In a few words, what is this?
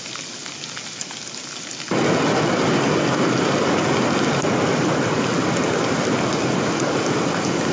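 rain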